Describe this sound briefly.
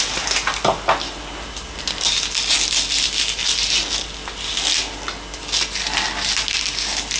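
Small kitchen knife cutting and scraping at a raw fish head, with soft tearing and crackling as parts are pulled out from the side of the head. Faint, irregular crackles and scrapes, a few a little louder.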